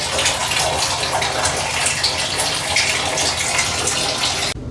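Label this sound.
running water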